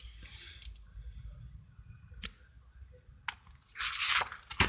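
Paper and handling noises on a spiral notepad: a few light taps and rustles, then a longer, louder rustle of paper about three and a half seconds in, with another short one near the end.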